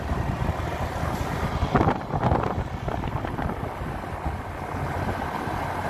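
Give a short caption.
Small motorbike running along a road, its engine and riding noise steady.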